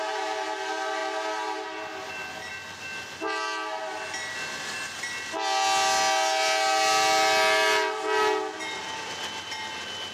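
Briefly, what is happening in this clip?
Norfolk Southern GE Dash 9-40CW diesel locomotive sounding its air horn in the grade-crossing pattern: long, long, short, long. The last long blast is the loudest, and the train's wheels roll past after it. Before the horn there is a steady, pulsing ringing.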